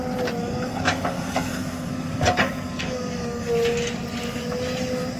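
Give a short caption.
JCB 3DX backhoe loader's diesel engine running steadily under hydraulic work.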